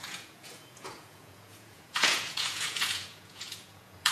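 Small metal screws clinking and rattling as a hand rummages through them to pick out a different one, with a longer burst of rattling about two seconds in and a sharp click a little after four seconds.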